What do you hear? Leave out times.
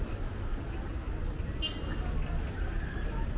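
Busy street ambience: cars and taxis running past on a cobbled street, mixed with passers-by talking.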